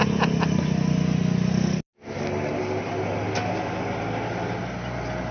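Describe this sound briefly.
Engine noise with a motor scooter passing.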